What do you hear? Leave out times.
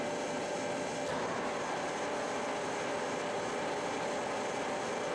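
Webster Bennett vertical turret lathe running under power: a steady mechanical whir with a constant hum tone, shifting slightly in tone a few times.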